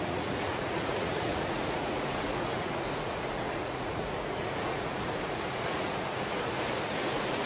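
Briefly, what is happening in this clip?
Ocean surf: small waves breaking and washing up over a sandy beach between lava rocks. It makes a steady rushing wash that swells and eases with the waves.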